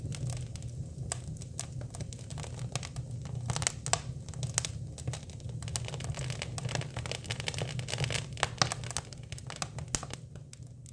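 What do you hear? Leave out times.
Hinoki cypress wood burning, crackling with frequent irregular sharp pops over a steady low hum.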